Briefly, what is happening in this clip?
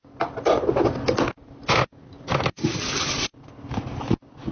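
Food and clear plastic storage containers being handled: a run of separate clicks, taps and knocks of plastic.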